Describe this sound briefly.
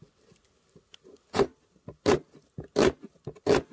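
Knife chopping vegetables on a board.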